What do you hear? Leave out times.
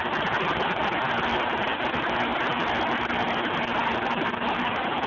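Portable sawmill running, a loud steady engine-and-machine noise that holds without a break.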